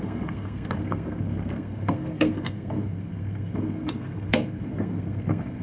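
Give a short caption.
Water at a rolling boil with bamboo shoots in a metal pot, a steady bubbling. Scattered sharp clicks and light knocks run through it as a spatula stirs.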